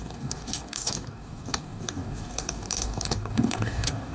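Scattered sharp clicks and rustling as a DVI monitor cable plug is handled and pushed into its socket, with handling noise as the camera is moved.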